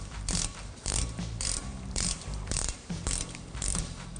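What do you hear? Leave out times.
Hand ratchet with a 7 mm Allen socket backing out a front brake caliper slide bolt.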